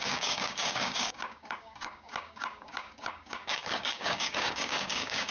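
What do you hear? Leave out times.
Kitchen food prep on a wooden cutting board: a stretch of dense rapid cutting noise.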